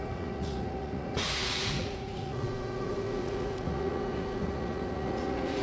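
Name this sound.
rolling machine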